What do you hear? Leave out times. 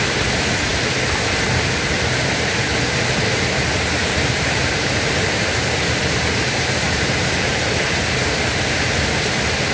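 Steady rushing noise of flowing water, even and unbroken.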